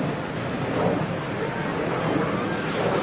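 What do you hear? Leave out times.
MiG-17PF single-turbojet fighter flying overhead in an aerobatic pass, its engine a steady rushing jet noise heavy in the low end that eases slightly in loudness.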